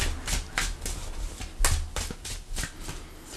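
Deck of tarot cards being shuffled by hand: a run of quick, irregular card snaps and riffles, with a louder snap near the end.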